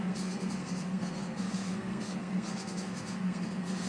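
Dry-erase marker writing on a whiteboard: faint, scratchy strokes over a steady low hum.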